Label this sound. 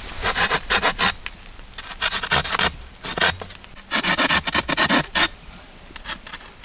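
wood cutting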